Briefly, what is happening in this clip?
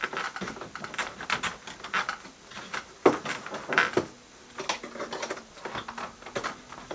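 Scattered handling noises on a plywood shipping crate: scratching, rustling and small clicks as its metal clip latches are worked to free the sides, with a few sharper knocks.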